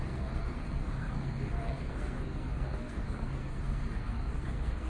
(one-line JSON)
{"title": "淡水區八勢里, New Taipei City - soundwalk", "date": "2014-04-05 18:56:00", "description": "Walking trail behind the MRT station, Footsteps, Traffic Sound\nPlease turn up the volume a little. Binaural recordings, Sony PCM D100+ Soundman OKM II", "latitude": "25.15", "longitude": "121.46", "altitude": "11", "timezone": "Asia/Taipei"}